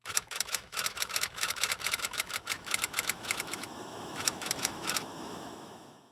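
Typewriter keys striking in quick, uneven runs, stopping about five seconds in. A hiss under the keystrokes fades away after they stop.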